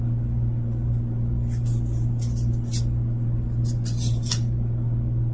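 Trading cards being peeled apart and slid off a stack by hand: two clusters of short dry scrapes and rustles, about two and four seconds in, over a steady low hum. The cards are old ones that are sticking together.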